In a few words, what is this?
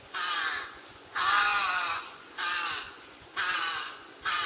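animal call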